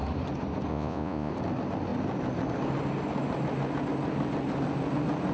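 Diesel engines of two big-rig semi-truck tractors running loudly at a drag-race start line, a steady rumble that builds slightly in level, with a faint high whine holding over it in the second half.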